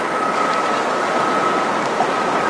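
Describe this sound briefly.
Steady rushing of river water at the shore, with a faint high steady whine under it.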